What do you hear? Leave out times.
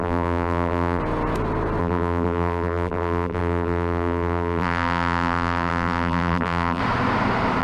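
2017 Porsche Panamera engine and exhaust.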